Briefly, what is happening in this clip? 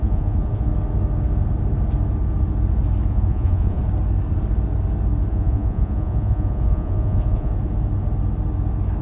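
Volvo B7RLE bus's six-cylinder diesel engine and ZF Ecolife automatic gearbox heard from inside the cabin while under way: a steady low drone whose pitch rises and falls as the bus pulls away and changes gear, with road and body rattle.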